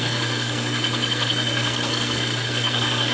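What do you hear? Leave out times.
Metal lathe running steadily with a constant hum and a high whine as the tool is fed into a workpiece that runs nowhere near square, making an interrupted cut.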